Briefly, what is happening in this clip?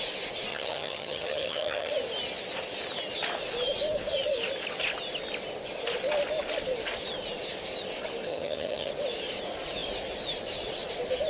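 Wild birds calling at an African waterhole: doves cooing over and over, mixed with many short, high chirps from small songbirds.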